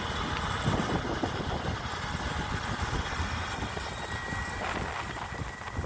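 PKP Cargo SM42 diesel-electric shunting locomotive running light as it pulls away along the track, a continuous low engine rumble. A thin steady high tone comes in about two-thirds of the way through.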